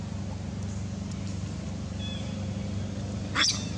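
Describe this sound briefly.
A steady low, engine-like hum.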